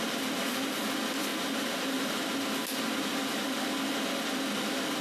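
The cooling fan of an AHP Alphacut 60 plasma cutter, powered on and idle, running with a steady hum and hiss. A single sharp click about three seconds in.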